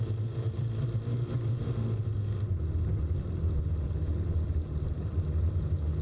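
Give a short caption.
Racing boat engine running steadily at low speed.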